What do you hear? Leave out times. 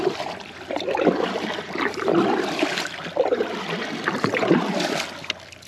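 Kayak paddle strokes in river water.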